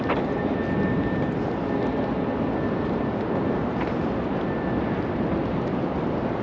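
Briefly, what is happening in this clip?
Steady outdoor city background noise: an even rumble with a faint high thin tone that comes and goes. A few sharp clicks are scattered through it.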